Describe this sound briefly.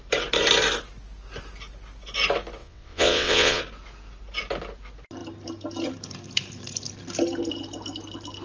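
Stainless steel bowls clattering and scraping on a wooden floor in a series of short, irregular knocks.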